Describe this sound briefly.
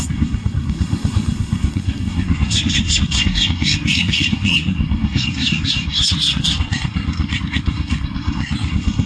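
An engine running steadily nearby, with an even low thudding beat.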